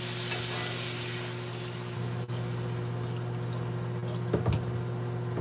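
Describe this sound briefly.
Beef broth poured into a hot skillet of onions and browned flour, sizzling as it goes in.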